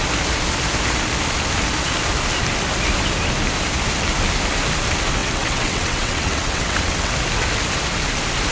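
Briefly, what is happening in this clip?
Fountain water splashing and falling steadily, an even rushing hiss with no breaks.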